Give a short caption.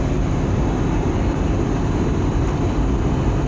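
Steady airliner cabin noise in flight: the even drone of the jet engines and rushing air, heaviest in the low end, with faint steady tones running through it.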